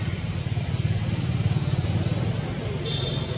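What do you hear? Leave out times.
A steady low engine rumble runs throughout.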